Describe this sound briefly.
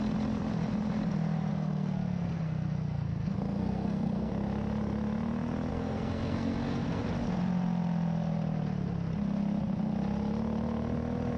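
Racing go-kart engine heard from on board the kart, running hard.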